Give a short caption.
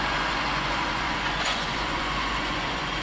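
Tractor engines running steadily as the tractors work a silage pit, with a few sharp knocks now and then.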